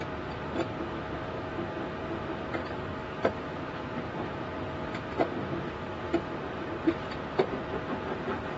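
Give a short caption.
Irregular light clicks and taps as a small hand-held tool is handled against a carved oak printing block. There are about fifteen sharp ticks with uneven gaps, over a faint steady hum.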